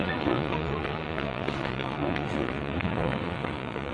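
Indistinct voices of people talking in the background over a steady outdoor noise, with a few faint clicks.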